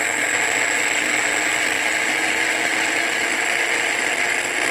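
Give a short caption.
Small electric mini food chopper running steadily, chopping peanuts and red pepper flakes. It gives a loud motor whine with the blades whirring, its pitch rising slightly.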